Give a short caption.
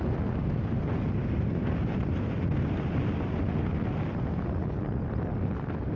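Steady rush of wind and road noise from a car driving at highway speed, with wind buffeting the phone's microphone at the side window.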